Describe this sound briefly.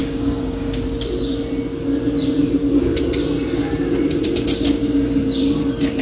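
A kitchen knife scraping seeds and stringy pulp out of raw pumpkin slices, with seeds dropping onto a small plate.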